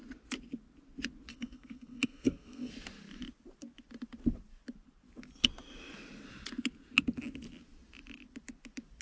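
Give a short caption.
Flathead screwdriver prying and twisting at a small metal crimp clamp on a gear shift knob: many irregular metallic clicks and short scrapes as the tip slips and catches on the clamp.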